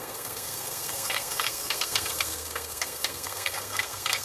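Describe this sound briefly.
Butter sizzling in a hot ridged grill pan, with a dense run of crackles and pops as a fork spreads it along the ridges.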